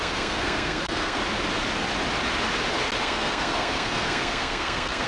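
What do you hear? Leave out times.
RS-25 liquid-hydrogen rocket engine firing in a static hot-fire test.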